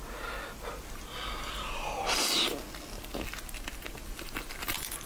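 Slurping and sucking as raw langoustine meat is drawn out of its shell by mouth, with one loud slurp about halfway through and a few sharp clicks near the end.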